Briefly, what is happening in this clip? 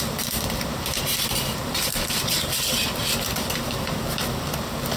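A sheet of origami paper being folded and creased by hand.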